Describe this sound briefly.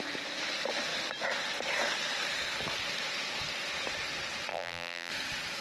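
Tomatoes, peppers and onions sizzling in a black frying pan over campfire coals.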